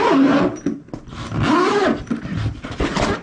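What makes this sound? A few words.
zipper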